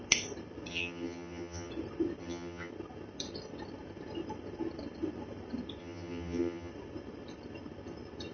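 Plastic screw cap twisted off a carton of liquid cream, with a sharp click near the start and a few lighter clicks after, then cream pouring faintly from the carton into a mixing bowl with soft drips and glugs.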